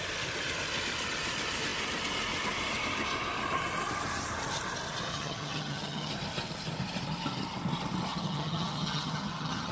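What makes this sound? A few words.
steam train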